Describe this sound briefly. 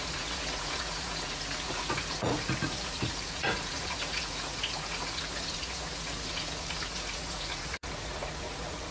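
Breaded chicken slices deep-frying in oil on medium heat, with a steady sizzle and bubbling. Three sharp clicks break through the sizzle.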